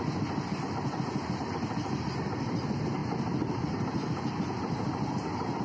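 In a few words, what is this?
freight train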